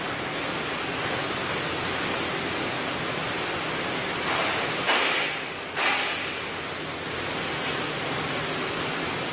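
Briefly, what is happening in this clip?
Steady rushing noise of factory machinery around a large glass-fibre cloth batching (winding) machine, even and without rhythm.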